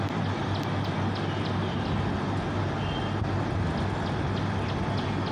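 Steady outdoor background noise with a low hum, with a few faint high ticks and a brief faint chirp about two and a half seconds in, and one soft bump in the middle.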